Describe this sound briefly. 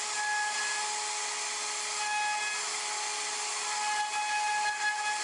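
CNC router spindle running with a steady high whine while its carving bit cuts a relief into a wooden door panel, with the hiss of the cut.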